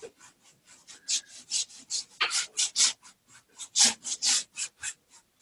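Paintbrush bristles scrubbing acrylic paint back and forth across a canvas in quick strokes, about four a second, blending the colour in.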